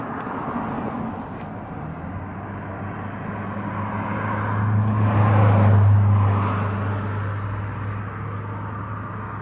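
A car driving past on the road, its engine hum and tyre noise swelling to their loudest about five and a half seconds in and then fading.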